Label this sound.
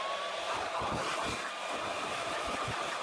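leaf blower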